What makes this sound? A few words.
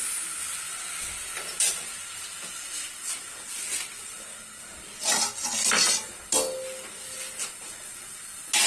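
dishes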